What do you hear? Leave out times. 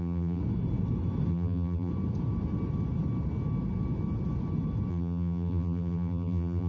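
Boeing 737 MAX 8's CFM LEAP-1B jet engines heard from inside the cabin, spooling up to takeoff thrust.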